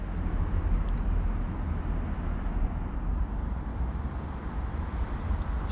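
Steady outdoor background noise, a strong low rumble under an even hiss with no distinct event. A few faint short clicks come near the end.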